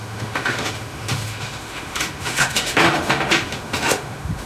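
Tarot cards being handled and shuffled: a scattered run of light clicks and taps, a few louder ones near the middle.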